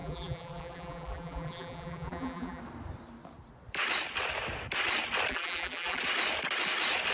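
Gunfire: after a few quieter seconds, a rapid run of shots and short bursts starts about four seconds in and keeps going.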